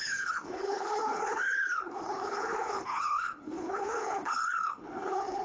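An animal calling over and over, about every one and a half seconds: each call opens with a short high rise-and-fall and then drags out into a lower, harsher held note.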